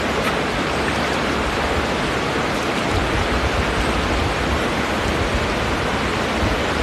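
A river flowing, a steady, even rush of water.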